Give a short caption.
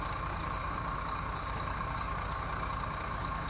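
Heavy truck diesel engine idling steadily, a low even rumble with a steady higher hum over it, from a rotator recovery wrecker working its crane.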